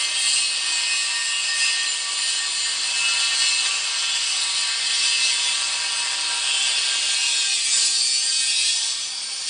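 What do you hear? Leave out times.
Electric angle grinder grinding steel.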